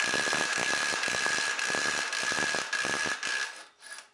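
Cordless impact wrench hammering to loosen the primary clutch bolt of a Can-Am Outlander Gen 2 ATV: a rapid hammering with a steady high whine that stops about three seconds in, followed by a few light clicks.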